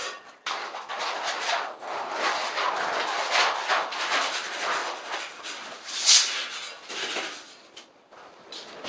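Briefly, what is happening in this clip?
Vinyl sheet flooring being handled and spread over a bare floor: rustling, crackling and scraping of the plastic sheet, with a few sharp knocks.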